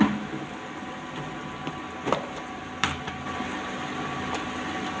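Philips induction cooktop running: a steady electrical hum with a faint whine, broken by a few faint clicks.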